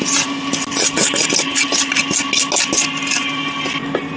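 Metal spatula scraping and tapping against a steel kadai and plate as dry roasted vermicelli is tipped out: a quick run of clicks and scrapes, busiest in the middle, over a faint steady hum.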